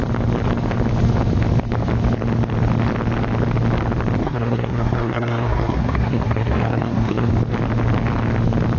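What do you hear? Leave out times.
Steady whirring hum of electric motors and spinning blades, with a constant rush of moving air.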